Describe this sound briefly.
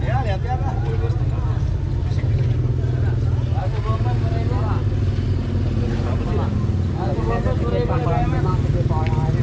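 A steady low engine rumble, like nearby motor traffic, runs throughout, with scattered snatches of voices over it.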